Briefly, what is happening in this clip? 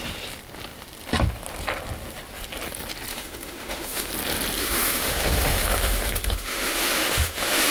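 Sponges loaded with a powdery, pasty mixture squeezed by hand, each squeeze a swelling crackly squelch that fades again.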